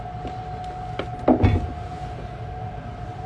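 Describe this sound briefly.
A steady electrical whine on one unchanging pitch, over a low hum, with a few faint clicks.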